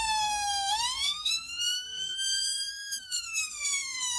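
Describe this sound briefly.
Police car sirens on the wail setting.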